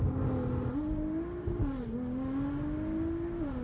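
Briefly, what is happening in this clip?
2017 Nissan GT-R's twin-turbo V6 through an Armytrix titanium exhaust, heard from inside the cabin at speed.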